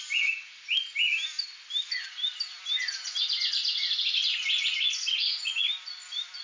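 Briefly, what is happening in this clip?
Several small birds singing at once, a busy mix of quick chirps, downward-sweeping notes and trills.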